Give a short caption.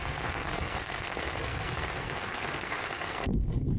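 Steady rain pattering on a surface, with a few faint drop ticks.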